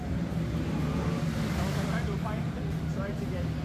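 Ducati V4S motorcycle engine running steadily in onboard track footage played back through a TV's speakers, with a rush of wind noise swelling midway. Faint voices come in near the end.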